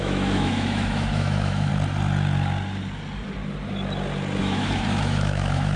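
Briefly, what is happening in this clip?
John Deere tractor's diesel engine running as the tractor drives over spread paddy straw to thresh it.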